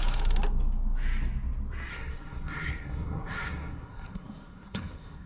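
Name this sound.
diesel engine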